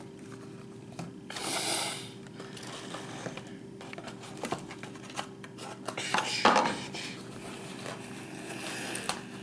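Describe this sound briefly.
Cardboard box and paper packing being handled: irregular bursts of paper and cardboard rustling and scraping, over a steady low hum.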